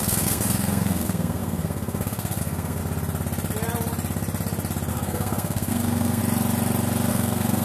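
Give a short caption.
Early-1970s Simplicity Regent lawn tractor's swapped-in Craftsman 12 horsepower engine running steadily.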